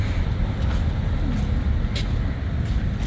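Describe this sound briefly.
Outdoor ambience.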